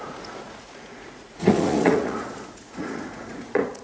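Old wooden kitchen drawer being pulled open on its runners: a scraping slide about one and a half seconds in that lasts about a second, a lighter rub after it, and a short knock near the end.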